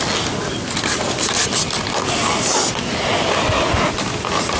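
Handling noise of gear and fabric being moved about: rustling with scattered small clicks, and two short hissing scrapes about one and a half and nearly three seconds in.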